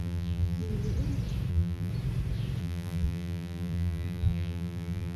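Outdoor field ambience: a steady low rumble with faint bird calls scattered through it.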